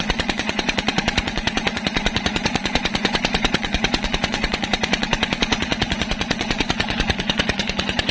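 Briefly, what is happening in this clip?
Old Petter diesel engine running steadily with a fast, even train of exhaust beats as it drives an irrigation water pump.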